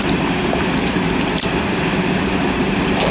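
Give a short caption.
Close-up eating sounds from a chocolate-and-nut-coated ice cream bar: scattered sharp clicks and smacks as it is bitten and licked, at irregular intervals. A steady low hum runs underneath.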